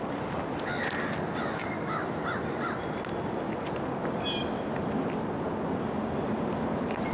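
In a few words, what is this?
train horn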